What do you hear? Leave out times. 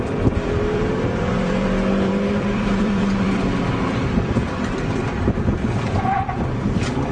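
A 2005 MINI Cooper's 1.6-litre four-cylinder engine running hard under load, its pitch rising and falling as the car accelerates and slows through an autocross course, heard from inside the cabin.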